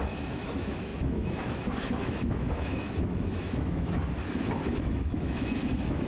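Railroad turntable bridge turning under load: a steady low rumble and rattle of its wheels rolling on the circular rail, with faint high squeals now and then.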